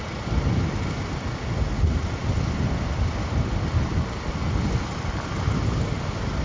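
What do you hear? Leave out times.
Low, steady rumble of a Boeing KC-46 tanker's two turbofan engines as the jet flies off in the distance.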